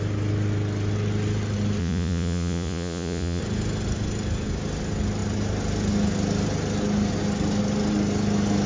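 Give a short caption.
Craftsman walk-behind gas lawn mower running steadily while cutting grass.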